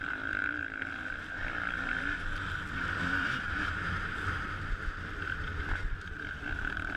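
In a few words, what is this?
dirt bike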